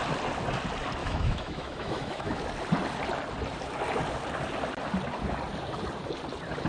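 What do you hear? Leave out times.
Sea waves washing and splashing against breakwater boulders, with wind buffeting the microphone in low gusts.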